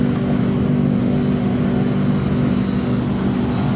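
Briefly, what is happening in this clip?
Steady electric hum of an MRT train standing at the station platform, several low tones held level.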